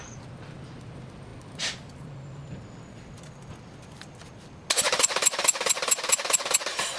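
Honda B18C1 four-cylinder engine turned over on its starter motor for about two and a half seconds, starting about four and a half seconds in, with a fast rhythmic chug of about five compression pulses a second. It is being cranked for a compression test on cylinder 4. A few light clicks come before it.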